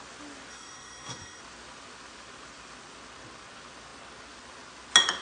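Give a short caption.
Cabbage and potato frying in a stainless steel skillet, a faint steady sizzle.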